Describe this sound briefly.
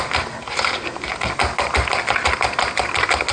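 Fork beating egg-and-flour dumpling batter in a small bowl, clicking against the bowl's sides.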